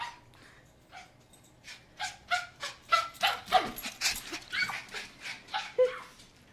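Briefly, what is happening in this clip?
Small dog whining and yipping in excited greeting, many short high calls that bend up and down in pitch, mixed with sharp clicks.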